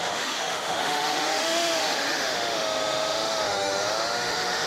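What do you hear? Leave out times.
Gas chainsaw running at full throttle while cutting into a sawn log, its engine note wavering up and down as the chain loads in the cut.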